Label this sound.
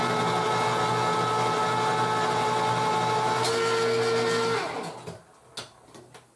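can opener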